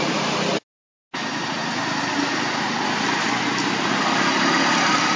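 Steady outdoor background noise, an even hiss and rumble with no distinct events. It cuts to dead silence for about half a second about half a second in, then resumes.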